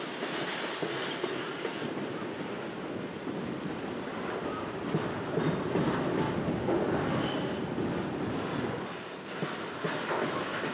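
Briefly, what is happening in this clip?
Double-stack intermodal container well cars rolling slowly by on steel rails. A steady rumble of wheels on track runs under irregular clicks and clacks from the wheels and cars.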